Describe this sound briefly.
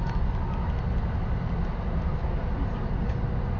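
Running noise inside a JR West 223-1000 series electric train at speed: a steady low rumble of wheels on rail.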